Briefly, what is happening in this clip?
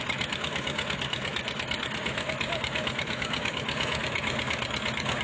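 Truck-mounted borewell drilling rig's engine running steadily with a fast, even pulse.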